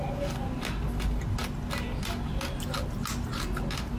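Close-up eating sounds of soft jelly being pulled from a tube with the fingers, sucked in and chewed: irregular sharp wet clicks and squishes, several a second.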